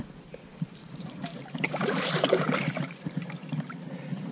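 A hooked saratoga splashing and thrashing at the water's surface beside the bank, with trickling and sloshing water that is loudest about two to three seconds in.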